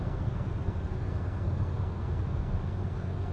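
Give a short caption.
Steady road noise inside a moving car's cabin, mostly a low rumble from the tyres and engine.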